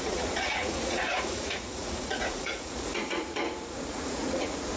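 Diced yellow onions sizzling as they sweat in melted butter in a large pot, stirred with a metal spoon that clicks and scrapes against the pot several times.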